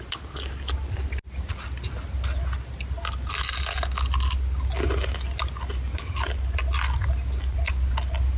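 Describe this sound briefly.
A person chewing and crunching roasted small bird, with irregular crackly bites of bone and crisp skin.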